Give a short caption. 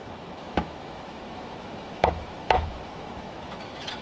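Wooden handle being knocked into a hand-forged iron shovel's socket, a quick run of sharp wooden taps and knocks.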